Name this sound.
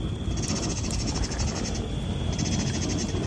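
insects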